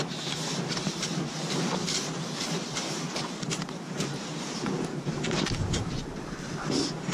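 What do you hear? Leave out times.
Skis swishing and crunching through deep fresh snow, with irregular crunches and clicks from the skis and poles.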